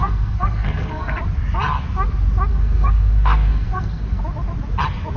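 A flock of geese calling on the water: a steady chatter of many short calls, with louder honks standing out about every second and a half. A low rumble runs underneath.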